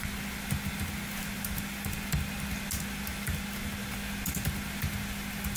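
Typing on a computer keyboard: slow, irregular keystrokes, a few characters over several seconds. A steady low hum runs underneath.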